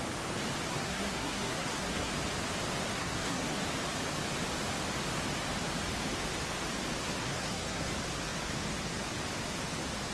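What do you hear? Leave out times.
Water pouring over an old concrete dam spillway into the river: a steady, even rush of falling water.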